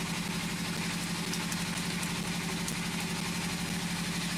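Engine aboard a fishing boat running steadily: a low, even drone with a fast, regular throb.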